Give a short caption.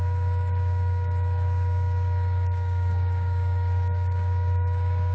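Laptop cooling fan heard through the laptop's built-in microphone: a steady low hum with a few faint, even whining tones above it.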